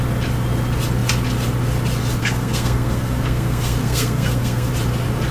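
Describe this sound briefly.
Large flat watercolour brush stroking and dabbing paint across watercolour paper.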